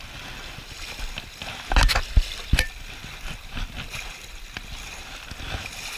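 Legs wading through river water, with steady sloshing and swishing, broken by three sharp knocks about one and a half to two and a half seconds in.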